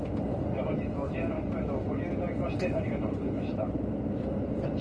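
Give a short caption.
Cabin running noise of a JR Hokkaido KiHa 183 series diesel express train in motion: a steady rumble of the engine and wheels on the rails, with a few light clicks.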